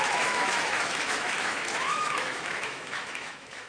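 School assembly audience applauding, dying away over the last second or so.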